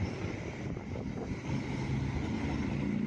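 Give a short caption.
KiHa 40 diesel railcars moving slowly during shunting: the diesel engines run with a steady drone while the wheels clack over the rail joints, with some high wheel squeal at times.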